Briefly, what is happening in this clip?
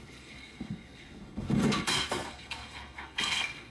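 A plastic swing-top lid on a kitchen trash can knocking and clattering a few times as a cat climbs inside and pushes at it from within.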